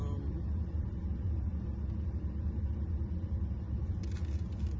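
Steady low rumble of a car heard from inside its cabin. About four seconds in there is a brief crackle from the paper receipt being handled.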